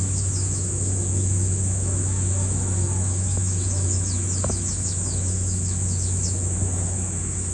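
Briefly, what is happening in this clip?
Dusk insect chorus: a steady high-pitched drone of insects with runs of rapid chirps, and occasional bird calls, over a low steady hum.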